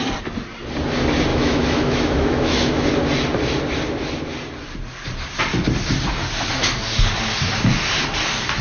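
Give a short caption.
Wood of a cedar-strip canoe hull being scraped and sanded.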